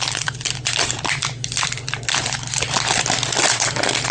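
Shiny Lorcana trading-card booster pack wrapper being torn open and crinkled in the hands, a quick run of sharp crackles.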